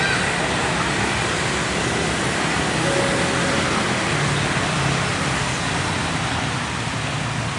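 Steady road traffic at a crowded level crossing: motorcycle and small-vehicle engines running and idling together in a continuous wash of noise.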